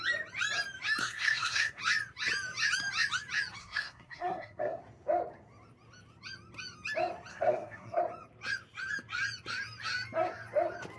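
A litter of four-week-old American bully puppies whining and yipping in rapid, high-pitched cries that ease off for a couple of seconds midway, then pick up again: hungry puppies crying to be fed.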